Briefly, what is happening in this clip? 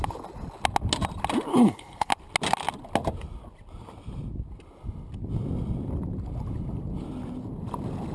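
Water sloshing against a small boat's hull, with wind on the microphone.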